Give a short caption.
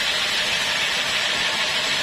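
Sawmill band saw running steadily while a log is pushed through the blade, giving an even, unbroken cutting noise.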